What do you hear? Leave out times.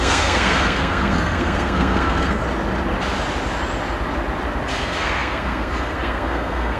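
A lash-up of diesel-electric locomotives rolling slowly, with a steady low engine rumble and wheel-on-rail noise.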